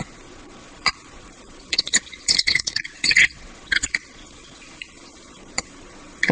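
Balsamic vinegar poured from a bottle into a measuring cup: faint scattered clicks and small liquid splashes. Near the end a loud, noisy handling sound starts.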